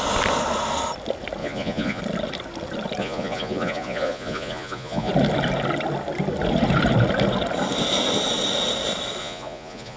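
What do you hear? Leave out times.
Scuba diver breathing through a regulator, heard underwater.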